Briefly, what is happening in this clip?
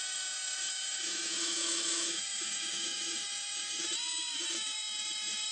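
Scorpion 4035-560 brushless motor, driven by a YGE 120HV ESC, spinning a bladeless Logo 600 helicopter's drivetrain at a steady governed speed of about 2200 rpm head speed. It gives a steady electric whine with several high tones, the V-Bar governor holding the speed constant in idle 2.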